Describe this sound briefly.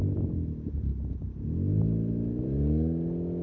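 Vauxhall Astra H 1.6 engine through a Sportex cat-back exhaust, accelerating.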